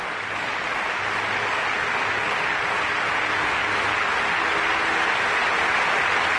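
A large crowd applauding, the applause growing steadily louder.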